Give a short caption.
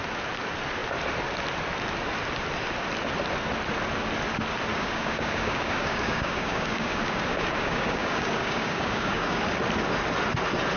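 Steam train hauled by a C10 tank locomotive approaching: a steady rushing running noise with scattered sharp clicks, growing steadily louder.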